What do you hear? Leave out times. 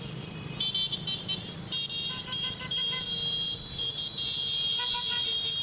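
Motorcycle and scooter engines running on the road, heard from a moving motorcycle among other bikes, with a steady low rumble.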